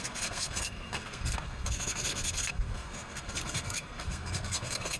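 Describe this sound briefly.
A broad knife blade scraping along a thin bamboo strip in quick, repeated rasping strokes that come in bursts, with a few sharper knocks.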